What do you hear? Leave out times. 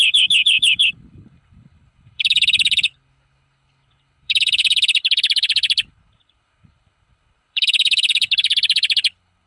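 European greenfinch singing loudly.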